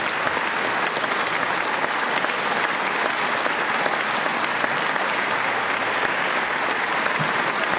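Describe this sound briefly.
Audience applauding steadily throughout.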